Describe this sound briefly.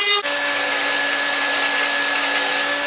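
A small handheld power tool's motor runs with a steady whine as it is worked along the edge of a wooden drawer box.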